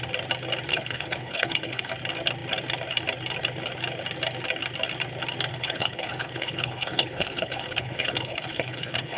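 Motorised potter's wheel running steadily: a low motor hum with a fast, even rattle, while wet clay is thrown on it.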